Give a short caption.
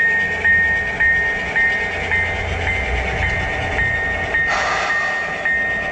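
Phoenix BigSound sound system in a model EMD E8 diesel locomotive, playing through its speaker: a steady diesel engine rumble.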